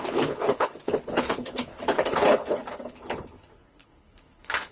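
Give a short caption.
Handling noise from a steel-braided cable and hand tools on a wooden workbench. A few sharp clicks come first.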